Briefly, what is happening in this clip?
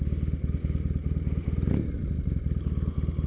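2006 Triumph Bonneville T100's air-cooled parallel-twin engine idling steadily.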